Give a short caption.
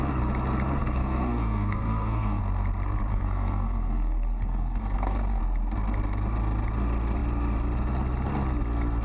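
Honda CR250 single-cylinder two-stroke dirt-bike engine running under way, heard from on the bike.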